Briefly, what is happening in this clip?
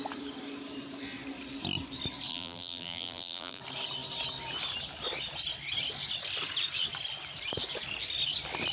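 A herd of pigs grunting as they wade and root in a muddy pond, with a continual crackle of splashing, sloshing water and mud.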